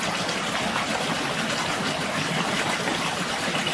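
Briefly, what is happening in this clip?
Steady sound of running water from a stream.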